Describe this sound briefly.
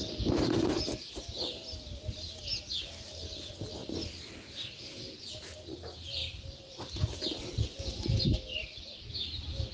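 Small birds chirping steadily in the trees.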